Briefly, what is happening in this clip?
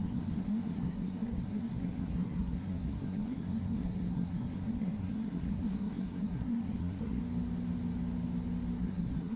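Steady low hum of running bench equipment or a fan, even and unchanging throughout.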